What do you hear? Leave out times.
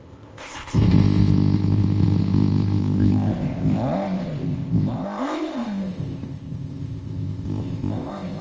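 Kawasaki Z900 inline-four engine running through an SC Project replica slip-on silencer held by hand on the link pipe.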